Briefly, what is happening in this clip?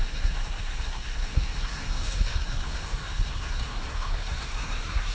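Steady rush and splash of water against a boat, over a low rumble, with a few faint clicks.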